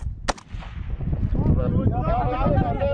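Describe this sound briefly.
Rifle shots fired singly at irregular intervals, about seven of them, with shouting voices between them.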